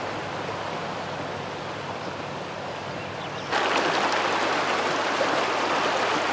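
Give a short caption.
Shallow river water running over rocks, a steady rush of water.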